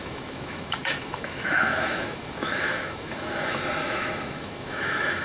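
Kitchen tongs give a single sharp click about a second in as a chunk of corned beef is lifted out of a crock pot of sauerkraut and juices. Several soft hissing sounds follow, each about half a second long.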